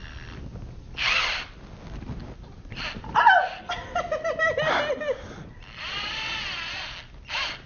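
Power drill whirring in short bursts as it spins a greased metal coil, with a person's shrieks and laughter in between.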